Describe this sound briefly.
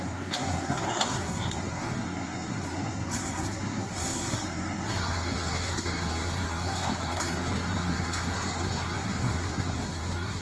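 Hitachi Zaxis 200 hydraulic excavator's diesel engine running steadily as it works its log grapple.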